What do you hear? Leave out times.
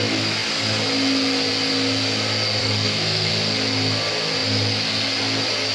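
Handheld electric drum sander running with its abrasive drum against a steel plate, stripping surface rust: a loud, steady high-pitched whine over a lower motor hum.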